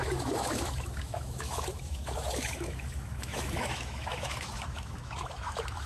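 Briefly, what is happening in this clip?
A small paddle boat being worked through a snag of branches on a creek: irregular scrapes, knocks and water splashes over a steady low rumble.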